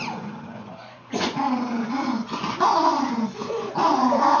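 Dachshund growling in play during a tug-of-war over a rope toy, in long, wavering growls from about one and a half seconds in. A brief falling squeak comes right at the start.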